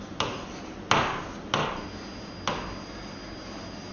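Marker writing on a whiteboard: four short strokes, each starting sharply and trailing off.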